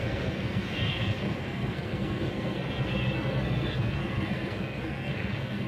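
Car driving along at speed, heard from inside the cabin: a steady low rumble of engine and tyres on the road.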